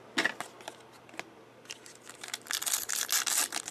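A single sharp tap about half a second in, then handling sounds building to the dense crinkling and tearing of a foil trading-card pack being ripped open near the end.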